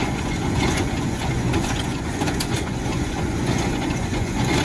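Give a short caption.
Motor-driven machinery running steadily, a dense even noise with scattered light clicks.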